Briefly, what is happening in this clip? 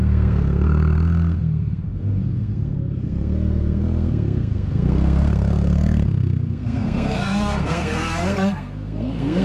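Several mini dirt bike engines revving up and down together, their pitches rising and falling and crossing one another as the bikes ride past and accelerate.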